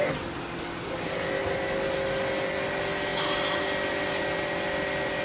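Idling car with its air conditioning being serviced: a steady mechanical hum with a few fixed tones. A short hiss of compressed air from an air blow gun comes about three seconds in.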